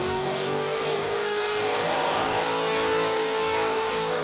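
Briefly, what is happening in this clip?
Pickup truck engine held at high revs during a burnout, with the hiss of tyres spinning on concrete.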